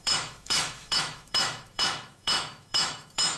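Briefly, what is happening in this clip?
Hand hammer striking a red-hot steel sword blade on an anvil.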